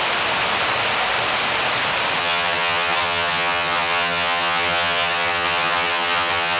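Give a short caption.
Steady, unchanging hiss like rushing water or background noise.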